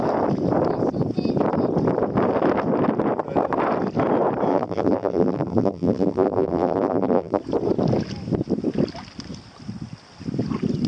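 Wind buffeting the camera microphone: a loud, steady rushing noise with quick flutters, easing off briefly about nine seconds in.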